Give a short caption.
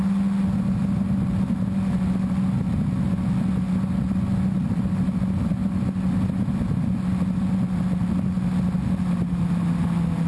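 Blade 350 QX quadcopter's four electric motors and propellers humming steadily in flight, loud and close.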